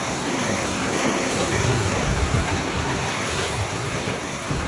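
Steady rushing noise, a little louder in the middle, with faint crunches of footsteps on stony ground.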